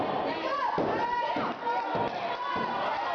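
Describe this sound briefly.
Crowd of spectators shouting and cheering over one another, loud throughout, with a few dull thuds.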